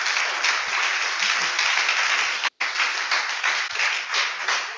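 Audience applauding, a dense patter of many hands clapping, with a brief dropout in the sound about two and a half seconds in.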